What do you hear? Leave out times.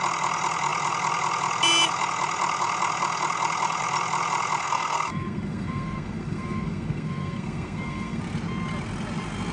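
Vehicle engine sounds in several separate stretches that switch abruptly.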